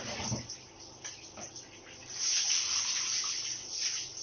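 Water poured from a plastic tub over a wet golden retriever, splashing steadily onto its coat and the tiled floor, starting about two seconds in. Before that, a few small splashes and drips.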